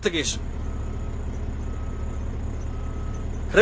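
Steady low rumble of a vehicle's running engine heard inside the cab, with three faint, short high beeps about a second apart, like a reversing alarm.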